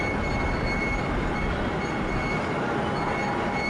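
Airbus A330-200's twin jet engines at takeoff thrust during the takeoff roll: a steady roar with a steady high whine over it.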